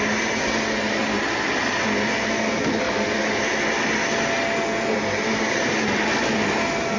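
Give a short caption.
Cordless stick vacuum cleaner running steadily on carpet, its motor whine and rush of air swelling and easing a little as the floor head is pushed back and forth over a pile of glitter.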